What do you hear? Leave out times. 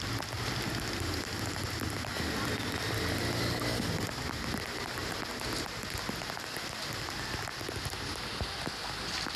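Steady rain falling on a flooded road and puddled water, with many separate drops ticking and splashing close by.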